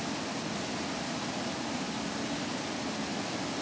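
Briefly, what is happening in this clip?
Floodwater rushing steadily over a low concrete river ford and spilling down its downstream edge as rapids.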